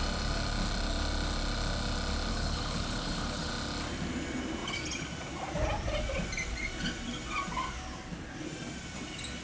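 Power drill boring into a concrete slab, a steady high-pitched grinding whine that stops about four seconds in. Scattered faint knocks and short tones follow.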